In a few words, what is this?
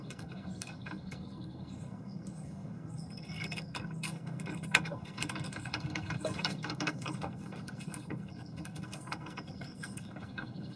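wire handling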